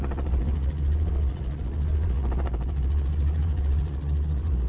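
Robinson R44 Raven helicopter in flight, heard from inside the cabin: the steady, loud drone of its piston engine and rotors, a deep low hum with a fast, even pulsing.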